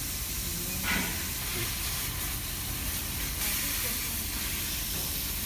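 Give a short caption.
Laser engraving machine at work.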